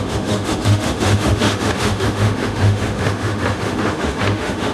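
Serrated bread knife sawing through a loaf with a hard, crusty crust on a wooden cutting board: a steady run of quick, even back-and-forth rasping strokes.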